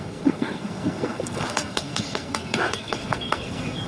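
One person clapping: about ten sharp, even claps, roughly five a second, starting a little before halfway through.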